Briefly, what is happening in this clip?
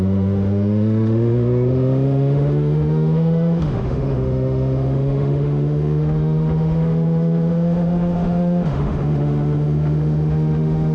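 Yamaha R6 inline-four engine through a Graves slip-on exhaust, pulling at low rpm.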